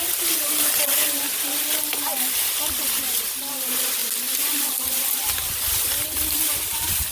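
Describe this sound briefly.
Tall grass and cane stalks rustling and brushing as people push through them on foot, with faint distant voices talking throughout.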